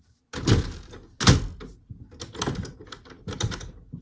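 Louvered wooden door being bumped and rattled from inside as someone tries to get it open, the door stuck shut: two heavy thuds about half a second and one and a half seconds in, then a run of lighter clicks and knocks.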